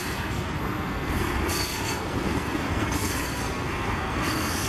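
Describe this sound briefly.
Freight train of tank cars rolling past at close range: a steady rumble of wheels on rail, with irregular short, high-pitched wheel squeals.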